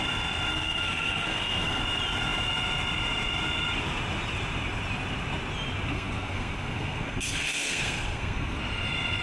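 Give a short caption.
KTM Komuter electric multiple unit running past on the rails.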